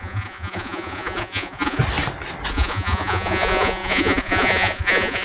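Inflatable vinyl pool float scraping and rubbing along stone paving as it is dragged, getting louder about halfway through, over a low, uneven rumble.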